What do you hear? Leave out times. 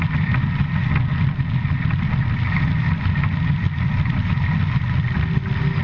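Škoda ČSD class 475.1 steam locomotive running at about 100 km/h, heard close to its driving wheels and side rods: a steady, loud rush of running gear and rail noise, with wind buffeting the microphone.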